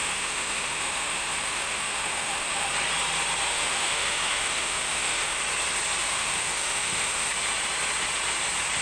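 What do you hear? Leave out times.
Sawmill band saw running steadily as its vertical blade rips lengthwise through a large mahogany log, sawing off a slab.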